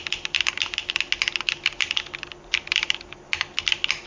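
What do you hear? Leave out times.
Continuous fast typing on a Geonworks Frog mechanical keyboard with lubed Sillyworks Hyacinth v2 linear switches in an aluminum plate, with no foam and CRP Desko keycaps. The keystroke clacks come in a dense run.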